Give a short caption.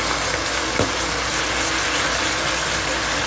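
Pork-wrapped Japanese long onion (naga-negi) rolls sizzling and frying in a pan of bubbling juices.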